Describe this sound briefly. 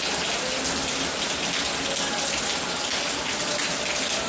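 Steady rain falling, with many sharp drop hits close by over an even background of rain noise.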